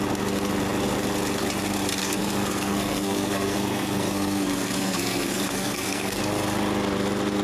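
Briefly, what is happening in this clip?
Troy-Bilt TB360 walk-behind lawn mower's small engine running steadily under load, mowing through dry leaves and grass with the side-discharge chute fitted.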